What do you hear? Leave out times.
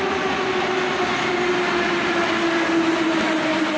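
81-717-type metro train pulling into an underground station. Its traction motors whine in a slowly falling pitch as it slows, over a steady rumble of wheels on rail.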